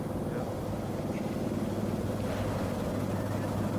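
Steady low engine hum, even throughout, with no shots or impacts.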